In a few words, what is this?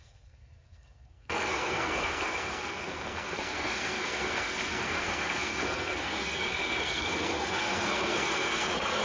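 water gushing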